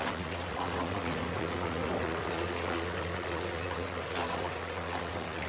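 Komatsu PC490 long-reach demolition excavator's diesel engine and hydraulics running steadily while its crusher jaws break concrete at the top of a tower, with irregular cracks and clatter of breaking concrete, a sharp one about a second in.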